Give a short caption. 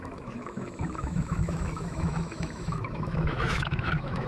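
Scuba diver's exhaled bubbles from the regulator heard underwater.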